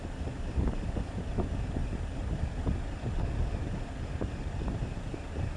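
Wind buffeting the microphone: an uneven low rumble with irregular gusty thumps.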